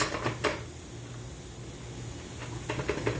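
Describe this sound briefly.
Metal clinking and rattling in irregular bursts as a hand tool works loose internal parts inside a 2014 Land Cruiser automatic transmission case.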